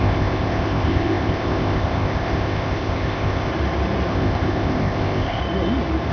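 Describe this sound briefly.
KiHa 40 diesel railcar's engine idling: a steady low throb with a fast, even pulse and a thin steady hum above it.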